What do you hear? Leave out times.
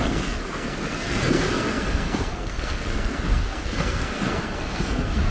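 Wind buffeting the microphone with a low rumble, over small lake waves washing and lapping at the shore, with a few louder splashes.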